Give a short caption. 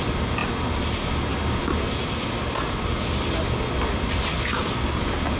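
Crickets chirping steadily in a night insect chorus over a low steady hum, with several sharp knocks of a tennis rally.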